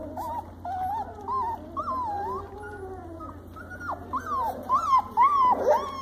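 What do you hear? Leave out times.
Young German shorthaired pointer puppies whining and squealing.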